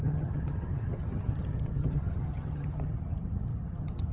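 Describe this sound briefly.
Wind rumbling steadily on the microphone, with faint crunching clicks of a kitten chewing dry cat food close by.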